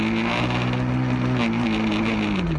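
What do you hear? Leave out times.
Off-road vehicle engine running continuously under throttle, with wind rumbling on the microphone.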